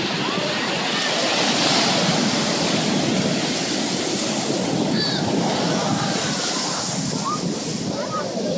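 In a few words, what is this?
ocean surf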